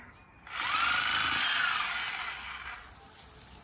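Electric reciprocating saw cutting at the base of a spruce tree: it starts about a second in as one burst, its motor pitch rising and then falling as it slows and fades out over about two seconds.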